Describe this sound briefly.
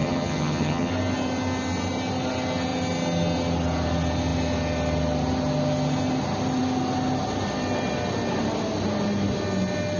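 A 4-axis multi-spindle CNC wood machining centre running, its router spindles and saw blades cutting wooden parts with a steady, loud machine and cutting noise.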